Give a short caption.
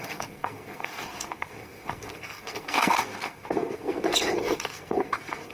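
Plastic telephone housing and its internal parts being handled during disassembly: scattered clicks, light scrapes and plastic rattles.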